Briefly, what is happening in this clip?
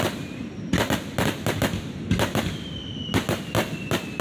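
Aerial fireworks going off in quick volleys of sharp bangs over a continuous low rumble.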